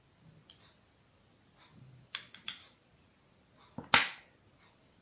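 A metal spoon clicking and scraping against a small glass jar while powdered eyeshadow is scooped out. The clicks come a few at a time, with a pair near the middle and the sharpest about two-thirds of the way in.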